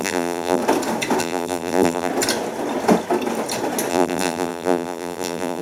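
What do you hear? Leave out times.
Beko WMB81445L washing machine's drum tumbling wet laundry during the heating stage of a Cotton 60°C wash: a steady churn of motor, sloshing and knocking.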